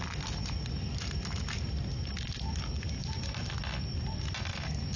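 Scattered light clicks and scrapes as gloved hands handle a steel concealed cabinet hinge and small screws on a plywood door, setting the hinge into its drilled cup hole.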